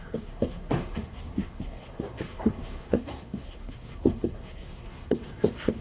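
Marker pen writing on a whiteboard: a run of short, irregular squeaky strokes, about two or three a second, as words are written.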